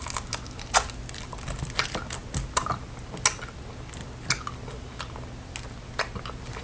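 A person chewing a Life Savers candy close to the microphone: scattered short mouth clicks and smacks.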